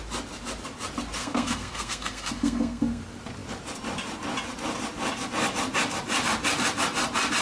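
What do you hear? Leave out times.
Paintbrush scrubbing paint onto a stretched canvas in rapid back-and-forth strokes.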